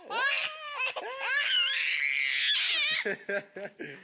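A baby laughing: high-pitched squealing laughs that swoop up and down in pitch, then a string of short, quick laugh pulses near the end.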